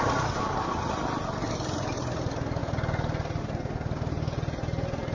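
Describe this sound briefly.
Go-kart's small engine running hard as the kart drives around the track, heard from the driver's seat.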